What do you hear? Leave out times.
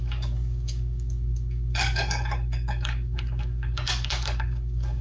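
Scattered small metallic clicks and taps as M6×30 bolts are set and hand-started into the desk's welded metal frame.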